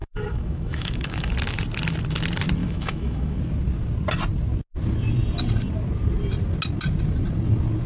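Utensils clinking and tapping against a glass dessert tumbler as a trifle is layered, with a stretch of light rustling handling noise early on. Two sharp clinks close together about six and a half seconds in are the loudest.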